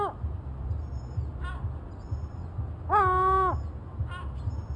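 A gull calling: two loud, drawn-out cries about three and a half seconds apart, each falling in pitch at its end, with two short, fainter calls between them. A low rumble runs underneath.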